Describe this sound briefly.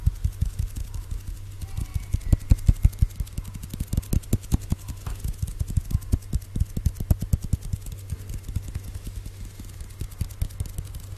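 Hands fluttering and waving right at a Blue Yeti microphone, making rapid, irregular soft low thumps as the air they push hits the capsule, over a steady low hum.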